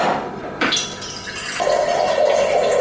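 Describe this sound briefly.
A few knocks and clinks of items being handled.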